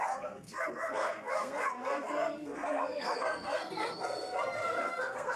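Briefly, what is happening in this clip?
Many shelter dogs barking, yipping and howling together in a dense, continuous chorus.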